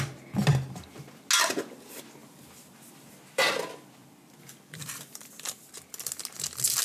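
Small metal mini tins knocking and clinking as they are handled and set down on a desk, with a few sharp knocks in the first four seconds and lighter ones after. Foil booster pack wrappers start crinkling near the end.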